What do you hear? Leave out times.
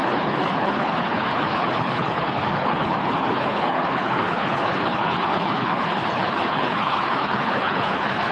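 RS-25 liquid-hydrogen/liquid-oxygen rocket engine firing steadily during a static hot-fire test: a continuous, unbroken rushing noise of exhaust that holds one level throughout.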